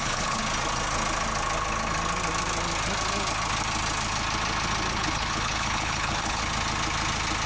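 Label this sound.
backhoe loader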